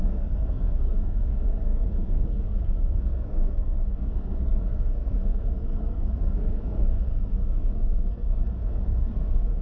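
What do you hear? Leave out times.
Steady low rumble of a car being driven, tyre and engine noise.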